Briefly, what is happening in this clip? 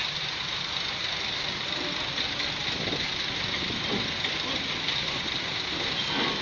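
Heavy machine engine running steadily.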